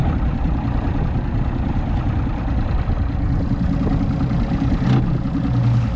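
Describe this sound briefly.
Mercury Optimax 200 HP V6 two-stroke outboard running steadily at cruising speed, a constant low drone under an even rush of wind and water past the hull.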